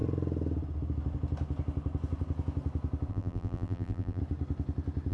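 Yamaha R15 v2's single-cylinder 150 cc engine idling with an even, rapid pulse, a little louder in the first second before it settles.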